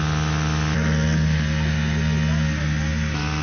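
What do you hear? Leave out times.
Chainsaw running at high throttle while cutting a log, a steady engine drone at an even pitch.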